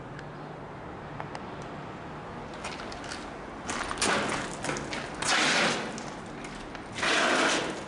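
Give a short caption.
Gritty crunching and scraping of rubble and grit underfoot on a debris-strewn floor.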